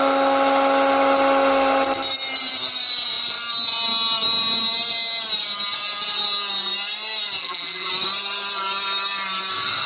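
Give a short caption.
Cordless Parkside angle grinder with a cutting disc spinning up and running free.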